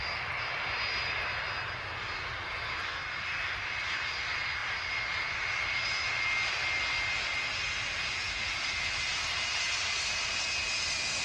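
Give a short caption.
Boeing 757 airliner landing and rolling out on a wet runway.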